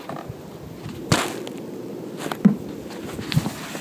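Handling noise: a few sharp knocks and clicks as plastic toy figures and the filming phone are moved about, the loudest a little over a second in and another about two and a half seconds in.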